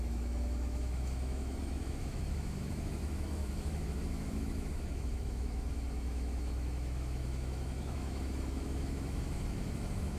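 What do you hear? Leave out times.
Alexander Dennis Enviro500 double-deck bus's diesel engine running under way.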